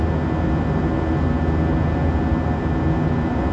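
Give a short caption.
Airbus A320 passenger cabin in flight: the steady roar of the jet engines and airflow, with steady engine tones on top that shift in pitch a few times.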